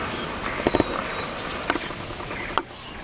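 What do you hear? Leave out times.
Rainforest ambience: small high chirps repeating over a faint steady hum, with sharp knocks and thuds scattered through.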